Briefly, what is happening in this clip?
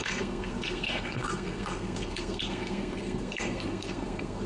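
Boiled blue crab being cracked and picked apart by hand: scattered sharp snaps of shell.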